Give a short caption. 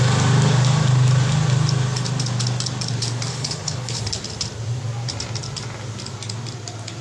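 Quick light clicks and taps in short clusters as a correction pen's tip is dabbed against the cut DVD-plastic petals of a handmade rose, putting on white dots.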